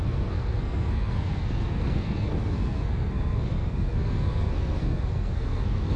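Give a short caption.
Steady wind rushing over the microphone of a moving car's camera rig, with constant road noise from the car underneath, heaviest in the low end.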